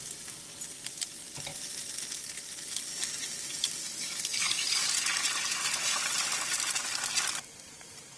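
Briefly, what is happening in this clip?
Food frying in a skillet: English muffin halves sizzling, with small scattered clicks of handling.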